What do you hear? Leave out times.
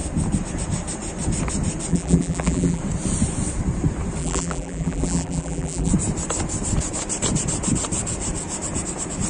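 Yellow coloured pencil scratching on paper in rapid back-and-forth shading strokes, a steady run of short scratches.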